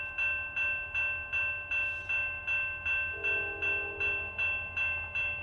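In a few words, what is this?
crossing bell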